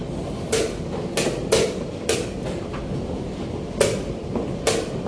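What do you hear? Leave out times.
Plastic chess pieces being set down hard and a chess clock being pressed in quick succession.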